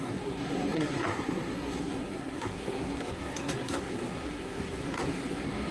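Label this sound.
machine parts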